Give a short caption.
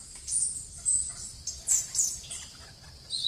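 Plain parakeets (Brotogeris tirica) giving short, shrill, high-pitched chirps, scattered irregularly throughout, over a steady high background hiss.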